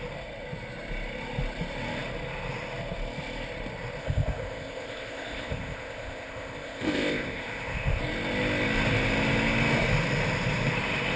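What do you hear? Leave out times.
Dirt bike engine running on a trail ride, its revs rising and falling with the throttle, over a low rumble of wind on the helmet-mounted microphone.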